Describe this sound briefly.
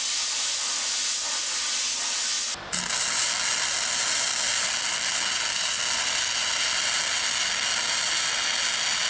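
Plasma cutter hissing steadily as it cuts steel plate.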